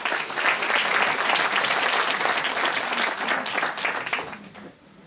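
Applause, many people clapping, which dies away about four and a half seconds in.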